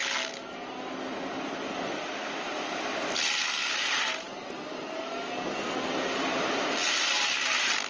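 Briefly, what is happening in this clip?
FAE SCL/EX/VT excavator-mounted stump grinder chewing down a tree stump: the toothed rotor runs continuously.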